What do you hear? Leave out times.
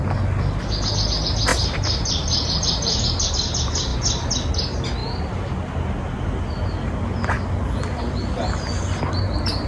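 A small songbird singing.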